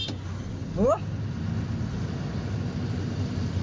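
Dumper truck engine running, a steady low rumble heard from inside the cab.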